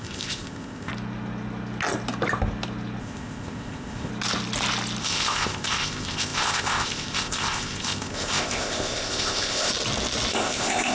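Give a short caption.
A pot of boiled flat glass noodles is poured into a metal strainer in the sink.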